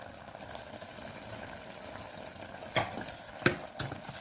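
Stainless-steel pot of cucumber and mango pieces simmering with a steady bubbling hiss. About three seconds in, a steel ladle starts stirring, knocking and scraping against the pot several times.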